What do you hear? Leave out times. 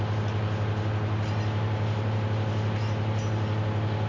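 Naturally aspirated Cummins diesel power unit running at a steady speed, driving the sawmill, with a deep, even hum and a few faint clicks on top.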